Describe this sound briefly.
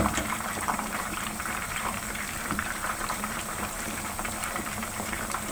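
Marinated chicken pieces frying in hot oil with a steady sizzle.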